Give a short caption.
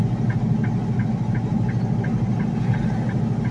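Steady engine and road drone heard inside a semi truck's cab on the highway, with a fast light ticking that comes and goes.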